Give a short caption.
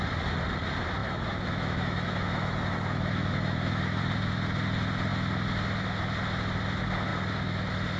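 Harley-Davidson V-twin motorcycle engine running at highway cruising speed, heard from the rider's bike.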